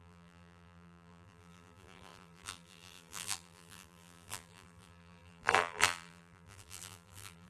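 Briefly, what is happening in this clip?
Thin clear plastic packaging being handled and peeled off a small diecast model car: scattered crinkling and small clicks.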